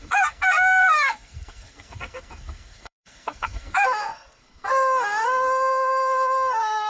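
Rooster crowing twice, each crow preceded by a few short notes. The first crow, about half a second in, is short. The second, from about four and a half seconds in, is held level for nearly three seconds and falls away at the end.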